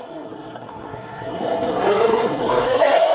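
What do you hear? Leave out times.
Holybro Kopis 2 FPV quadcopter's four brushless motors and propellers whining, heard through the onboard camera's microphone.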